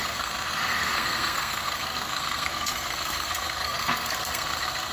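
A steady, engine-like hum, with a few faint clicks about three and four seconds in.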